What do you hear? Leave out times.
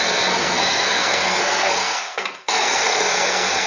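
Milwaukee M12 FUEL Hatchet battery pruning chainsaw running and cutting through a branch: a steady motor and chain whine with the rasp of the chain chewing wood.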